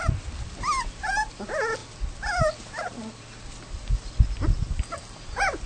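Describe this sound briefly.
Australian kelpie puppies whining and yelping.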